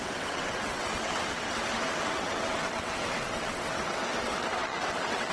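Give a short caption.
Boeing 777-300ER's GE90 turbofan engines running at taxi power: a steady jet roar with a high whine that fades and returns several times.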